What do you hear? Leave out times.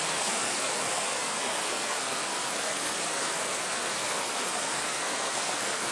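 Mountain stream water rushing down small waterfalls and over rocks: a steady, unbroken roar of falling water.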